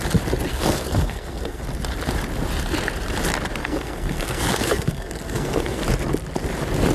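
Cardboard boxes and dumpster contents being shifted and handled: irregular knocks, clunks and scrapes over a steady low rumble.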